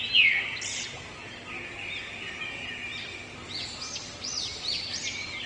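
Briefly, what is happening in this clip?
Small birds chirping continually: many short, quick chirps that rise and fall in pitch, coming one after another.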